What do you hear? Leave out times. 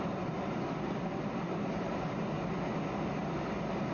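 Steady cabin noise of a Boeing 747-400 in cruise: a constant low drone of engines and airflow heard from a window seat.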